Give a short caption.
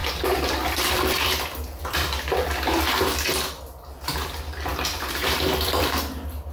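Rubber-gloved hands scrubbing a garbage can in soapy water in a bathtub.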